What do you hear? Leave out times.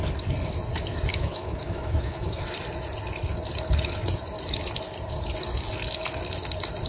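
Water running and dripping from the plastic tap of a homemade wood-fired oil-tin water heater, splashing onto the ground.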